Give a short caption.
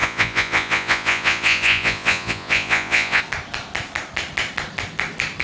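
Percussive head massage.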